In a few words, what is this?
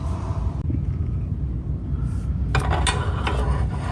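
hammer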